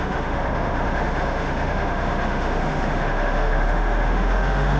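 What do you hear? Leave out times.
1984 Freightliner cab-over's Cummins diesel engine running as the truck moves slowly, its pitch shifting as the revs change.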